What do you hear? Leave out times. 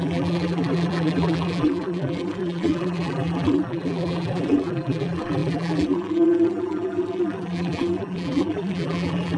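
ATV engine running while being ridden, its pitch stepping up and down with the throttle.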